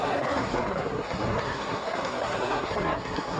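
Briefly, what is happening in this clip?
Indian Railways diesel locomotive hauling passenger coaches, sounding its multi-tone air horn.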